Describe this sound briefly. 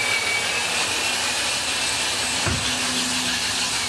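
Sunnen line hone running, its stones honing the cast-iron main bearing bores of a 6-bolt Mitsubishi 4G63 engine block under oil.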